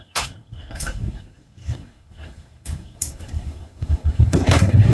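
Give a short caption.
Scattered clicks and taps of small hand tools and the plastic speedometer cluster being handled on a cutting mat.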